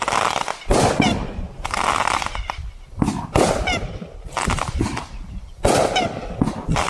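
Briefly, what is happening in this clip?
"Pharaonic" 500-gram firework cake firing in steady succession.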